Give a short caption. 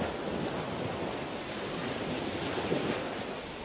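Ocean surf: waves breaking and washing in.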